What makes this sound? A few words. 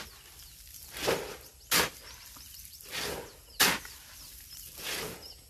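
impacts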